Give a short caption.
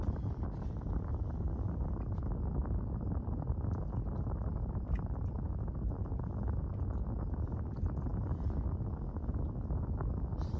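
Steady low rumble inside a car cabin.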